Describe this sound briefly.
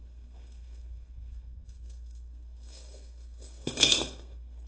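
Loose coins are poured from a fabric pouch into a glass jar, clinking and jingling against the glass and each other.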